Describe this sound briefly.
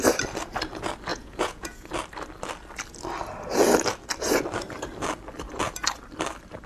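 Close-miked eating: crunchy chewing with many small wet mouth clicks, broken by several louder slurps of noodles from a soupy bowl.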